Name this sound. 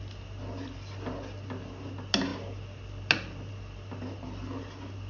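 spatula stirring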